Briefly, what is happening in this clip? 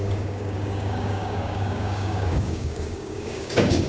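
DEVE hydraulic elevator running.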